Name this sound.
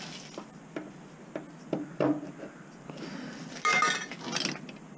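metal scrap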